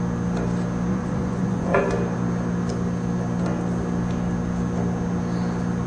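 A steady low hum with a few faint small metal clicks from hand tools working on a clamped steel go-kart spindle, and one slightly louder clink about two seconds in.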